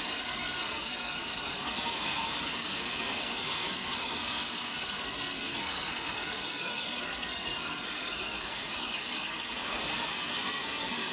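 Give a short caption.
Large engine-driven wheel bandsaw running steadily while trembesi (rain tree) planks are ripped through the blade into rafters: a continuous loud mechanical din with a high rushing noise that does not let up.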